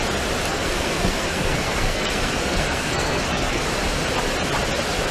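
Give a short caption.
Creek water running steadily over a low concrete weir and through rocky riffles, an even rushing sound.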